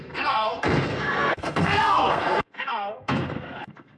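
A door banging open and a man calling out a drawn-out 'Hello' in a nasal voice.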